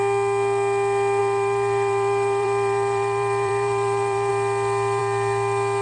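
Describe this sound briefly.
Water-cooled 1.5 kW spindle running at 24,000 RPM with a single-flute 1/8-inch end mill taking a shallow 0.1 mm facing pass across 6082 T6 aluminium: a steady, unchanging high whine.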